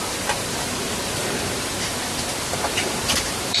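A few faint clicks and taps as a cardstock paper doll is handled over a work mat: one tick about half a second in, a small cluster around three seconds, and a sharper click just before the end.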